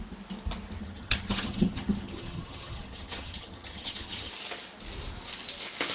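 Plastic shrink wrap crinkling and tearing as it is peeled off a sealed cardboard box of trading cards, with scattered sharp clicks from the box being handled.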